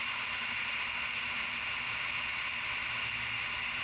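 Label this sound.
sports car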